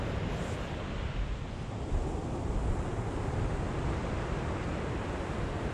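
Surf breaking and washing onto a shingle beach, with wind buffeting the microphone.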